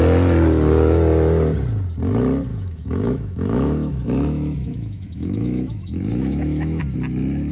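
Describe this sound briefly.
Polaris Ranger RZR S side-by-side's engine revving up and down over and over as the machine crawls up a rough rocky slope.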